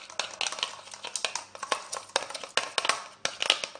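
A spoon clicking and scraping against a bowl while stirring a thickening homemade slime mixture, with several irregular clicks a second.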